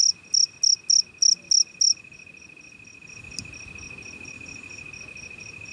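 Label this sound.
insect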